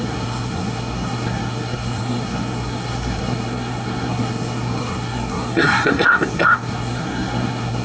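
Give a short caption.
A woman coughing in two fits, brought on by bong smoke.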